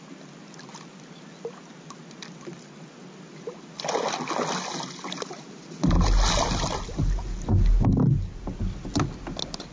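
Water splashing as a king mackerel is hauled out beside a plastic kayak, then heavy thumps and knocks as the fish thrashes against the kayak, in two loud bouts about a second and a half apart, fading to scattered clicks.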